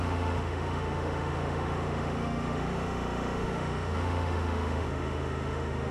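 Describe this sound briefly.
Honda Africa Twin 1100's parallel-twin engine running steadily and fairly low.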